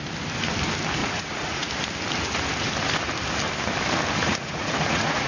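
Torrential rain pouring onto flooded pavement: a steady, loud hiss of falling drops.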